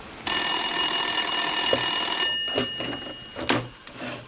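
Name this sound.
telephone bell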